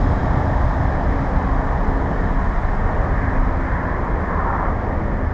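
Steady outdoor background noise: an even low rumble with a faint hum running through it.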